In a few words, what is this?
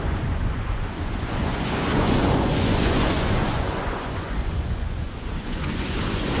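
surf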